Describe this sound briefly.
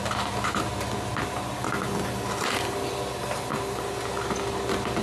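X-Acto knife blade scraping dried binding glue off the paper spine of a paperback book: faint scattered clicks and scrapes.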